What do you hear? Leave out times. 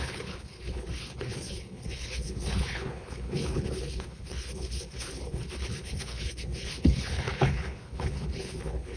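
Hands squeezing and crumbling handfuls of baking soda: faint, irregular scrunching and rubbing of packed powder, with a few sharper crunches scattered through.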